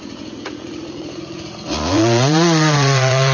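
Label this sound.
chainsaw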